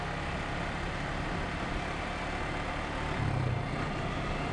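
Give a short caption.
Motorcycle engine running while riding, heard from the rider's seat with road and wind noise.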